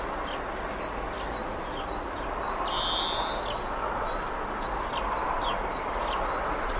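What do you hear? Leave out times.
Steady rush of whitewater rapids.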